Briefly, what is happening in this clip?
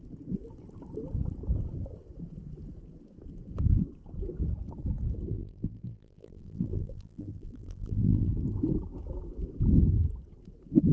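Muffled sloshing and gurgling of seawater heard through a camera held underwater, in uneven low surges with a few brief crackles.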